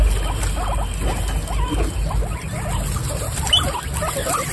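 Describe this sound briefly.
A group of guinea pigs munching and tearing fresh grass, a dense run of small crunching and rustling sounds from grass and straw.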